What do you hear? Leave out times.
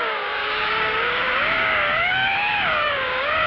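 Brushless motors of a 250-size FPV racing quadcopter (KingKong 2205 2300 kV) whining, the pitch swooping up and down with constant throttle changes.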